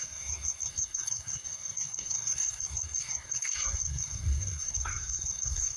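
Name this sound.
insect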